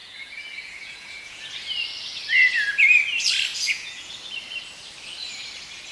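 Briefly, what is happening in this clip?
Birdsong fading in from silence.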